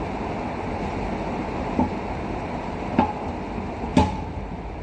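Three short sharp plastic knocks, about a second apart and the last the loudest, as the machine's plastic top cover is pressed down and set into place, over a steady background hiss.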